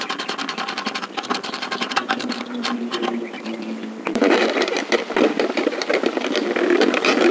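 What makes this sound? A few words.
satellite dish motor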